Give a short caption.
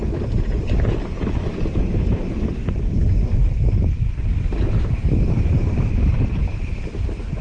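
Wind buffeting the microphone of a mountain bike on a fast downhill dirt-trail run, over the rattle and knocks of the bike on rough ground. A faint steady high tone runs underneath.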